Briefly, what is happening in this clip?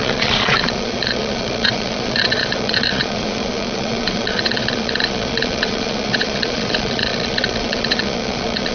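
JVC JDE2042M10-1 2.5-inch hard drive's heads seeking, heard as clicking and chattering over a steady hum.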